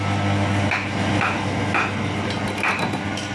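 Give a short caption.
Wood lathe: a steady low hum with a series of sharp knocks around a square wooden blank mounted between the centres.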